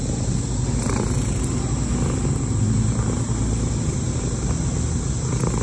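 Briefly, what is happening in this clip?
Domestic cat purring steadily while being stroked, close to the microphone.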